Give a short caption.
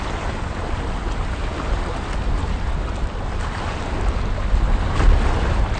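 Lake water washing against the shore in an even hiss with slow swells.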